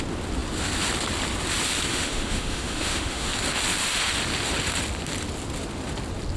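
Wind rumbling on the microphone, with swells of rustling from the poncho and dry leaf litter as they are handled, strongest about one and a half and four seconds in.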